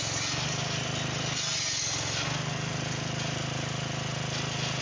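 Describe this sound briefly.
Petrol-engine table circular saw.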